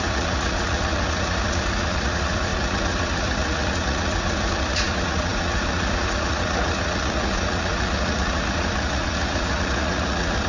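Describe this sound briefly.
Touchless automatic car wash machine running: a steady mechanical noise with a low hum and an even hiss.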